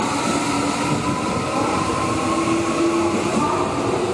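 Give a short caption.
JR West 207 series electric commuter train pulling out of a station. Its traction motors whine, rising in pitch as it picks up speed, over the steady rumble of the wheels.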